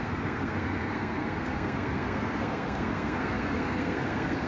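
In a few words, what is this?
road traffic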